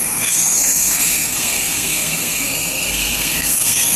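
Steam hissing out of a pressure cooker's vent as its whistle weight is lifted, releasing the pressure left after cooking. The hiss swells twice, about half a second in and again near the end.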